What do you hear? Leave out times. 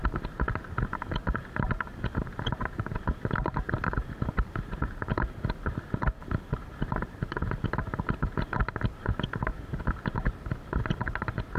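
Dense, irregular rattling and knocking from a bike-mounted camera shaken by the bicycle rolling over bumpy, patched asphalt.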